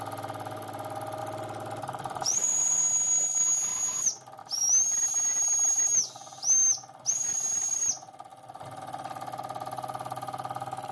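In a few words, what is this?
steam whistle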